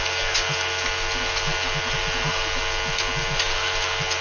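Steady hum and hiss with a few faint, scattered ticks.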